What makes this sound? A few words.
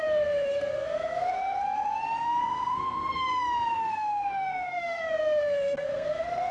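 ambulance siren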